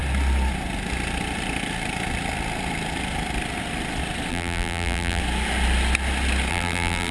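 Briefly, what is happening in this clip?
Go-kart engines running at racing speed, heard from on board one kart in a pack, with heavy wind rumble on the microphone.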